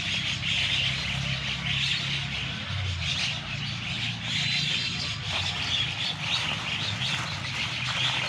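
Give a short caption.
Birds chirping, with a plastic carrier bag and paper litter rustling and crinkling as they are handled and stuffed into the bag.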